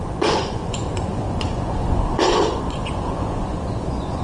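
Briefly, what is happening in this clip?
Light metallic clicks and clinks of spent .45 ACP brass cases being worked loose by hand.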